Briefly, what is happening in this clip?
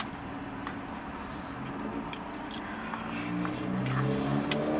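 A car engine running.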